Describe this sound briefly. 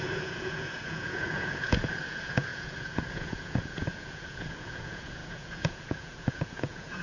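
Steady hiss of wind and shallow water with about a dozen sharp clicks and knocks scattered through it, from a spinning rod and reel being handled.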